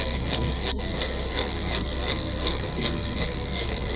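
Steady rumble and hiss aboard a sport-fishing boat at sea, boat noise with wind on the microphone.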